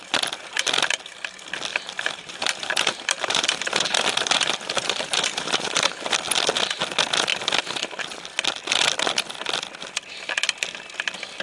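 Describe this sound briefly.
Specialized Stumpjumper mountain bike rolling over a rough dirt, gravel and leaf-strewn trail, picked up through its frame-mounted camera: constant irregular rattling and sharp metallic clicks with tyre crunch.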